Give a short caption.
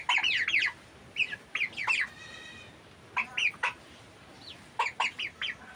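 Broiler chickens clucking and calling: dense runs of short, high calls come and go throughout.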